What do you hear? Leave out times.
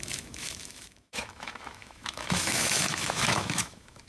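Plastic bubble wrap crinkling as it is wrapped around a small bottle.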